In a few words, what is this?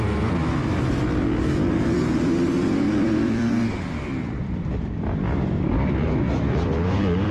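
motocross bikes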